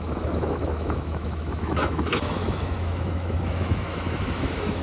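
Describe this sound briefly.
Heavy diesel engine running steadily with a low hum.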